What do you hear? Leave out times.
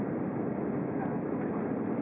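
Steady cabin noise inside an Alitalia Airbus A320 in flight: the engines and the rush of air past the fuselage, heard through the cabin as an even, unbroken sound.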